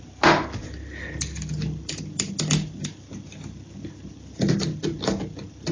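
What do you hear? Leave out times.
Small metallic clicks and scrapes of brass levers being worked out of a gutted Squire Defiant lever padlock with a thin pick.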